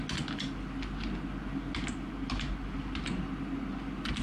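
Typing on a computer keyboard: irregular keystrokes, several quick ones together and then single presses with short pauses between them, over a faint low hum.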